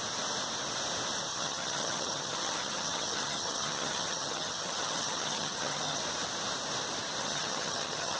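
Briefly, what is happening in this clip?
Waterfall cascading over rocks into a pool: a steady, even rush of water.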